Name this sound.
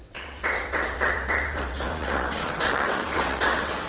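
audience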